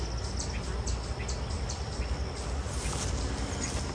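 Outdoor background noise: a steady low rumble with scattered faint, short high ticks.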